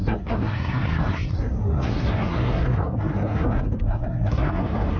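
Heavy wind buffeting on the microphone of a camera riding a moving roller coaster, with sharp gusty thumps, and a few faint shouts from the riders about midway.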